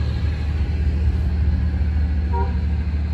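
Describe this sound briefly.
Steady low droning hum of machinery or traffic under a continuous outdoor background noise.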